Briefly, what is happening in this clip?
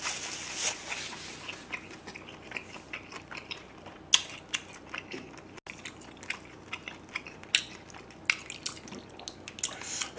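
Close-up eating sounds: crunchy kimchi being chewed with many small wet clicks, broken by several longer slurps.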